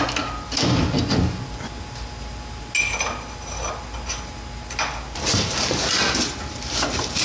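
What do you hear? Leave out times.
Steel parts clinking and knocking in irregular clusters as a tapered roller bearing is fitted into a semi truck's drive-axle wheel hub, a few of the knocks ringing briefly.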